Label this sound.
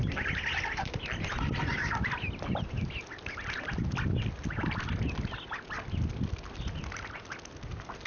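duck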